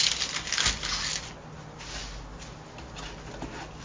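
Foil trading-card packs crinkling as they are handled and stacked, loudest in the first second and a half, then fading to faint rustles and light taps.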